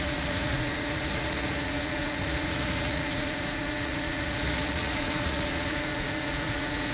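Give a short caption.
Electric motor and propeller of a foam RC plane whining at a steady pitch, with wind rushing over the onboard camera.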